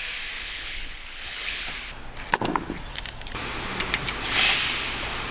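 Metallic clinks and rattles of spark plugs and hand tools being handled on a tool cart and at the spark plug wells of an engine's cylinder head, with a cluster of sharp clinks a little under two and a half seconds in.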